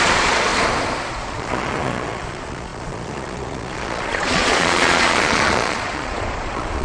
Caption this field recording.
Point Molate beach, now closed to the public, pretty spot with nice views of Richmond bridge, very polluted .. I am cleaning this beach for few months now and it really made me think of importance of clean environment..... I like this recording of waves for changes in their tempo and made me think of making series of such long recordings of waves hitting a shore... Please, help to clean our planet....